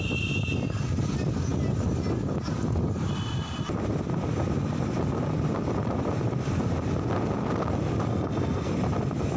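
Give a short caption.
Steady engine and road noise of a moving vehicle heard from on board.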